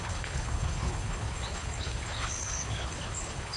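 A few short, high bird chirps over a steady low rumble, with a few faint soft taps.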